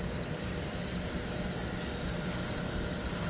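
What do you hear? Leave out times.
Steady wind rumbling on the camera microphone, an even low-pitched noise with no distinct events.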